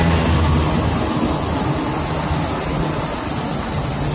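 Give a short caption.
A motor vehicle's engine passes by out of sight.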